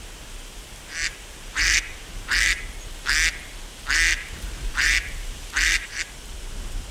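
Mallard duck quacking about seven times in an even series, roughly one quack every three-quarters of a second, starting about a second in. A steady low rumble runs underneath.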